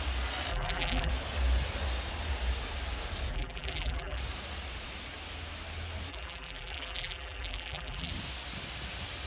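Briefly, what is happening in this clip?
City street ambience.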